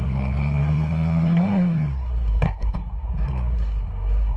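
Honda Shadow cruiser's V-twin engine running in traffic: the revs climb for under two seconds, then drop as the throttle closes and settle at a lower speed. A couple of sharp knocks come about halfway through.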